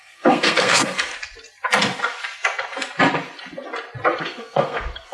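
A door being opened and footsteps of several people walking across a hard floor: a string of uneven knocks and scuffs, the loudest about half a second in.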